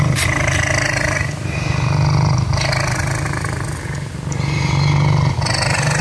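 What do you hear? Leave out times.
Gray domestic cat purring softly and steadily.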